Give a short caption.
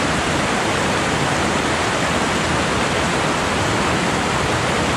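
Fast-flowing mountain creek rushing over rocks and a small cascade: a steady, even rush of water.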